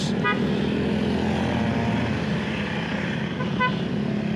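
A group of motorcycles and scooters riding past with their engines running, and two short horn beeps, one about half a second in and one near the end.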